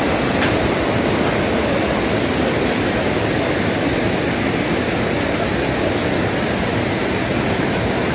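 Steady rushing of a waterfall, an even noise with no distinct events.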